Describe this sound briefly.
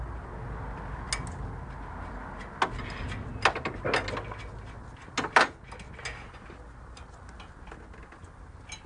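17mm spanner clinking against the injector pipe union nuts as they are undone on a 1.9 diesel engine.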